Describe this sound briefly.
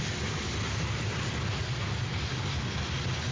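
Loaded coal hopper cars of a freight train rolling past: a steady low rumble of steel wheels on the rails, unbroken throughout.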